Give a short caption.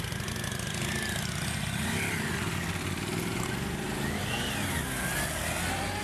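Motorcycle and car engines in traffic, running and revving.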